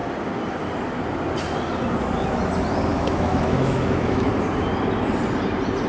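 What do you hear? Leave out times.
Steady city street traffic noise from the road below.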